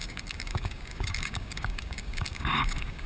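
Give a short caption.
Footsteps and rustling of a hiker walking a wet forest trail, with scattered small clicks and knocks from gear.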